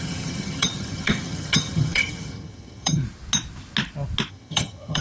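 Sharp wooden knocks and clicks, about two a second, as a wooden block is worked against a black metal tool's jaws. A steady hiss stops about two seconds in.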